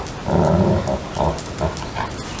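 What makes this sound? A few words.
dog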